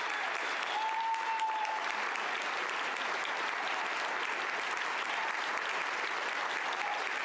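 Audience applauding steadily at the end of a choir performance, with a short held call from the crowd about a second in.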